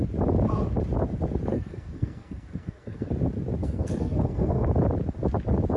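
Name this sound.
wind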